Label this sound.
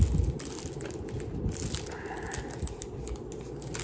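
packaging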